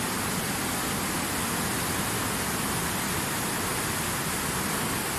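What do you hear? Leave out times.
Steady rushing of a fast whitewater mountain river churning over rocks.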